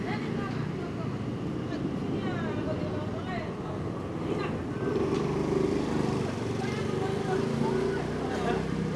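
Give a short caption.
Street ambience: people talking close by over a steady hum of vehicle traffic.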